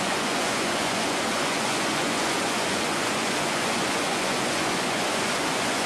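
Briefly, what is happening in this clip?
Loud, steady rush of fast-flowing water, an even roar with no breaks.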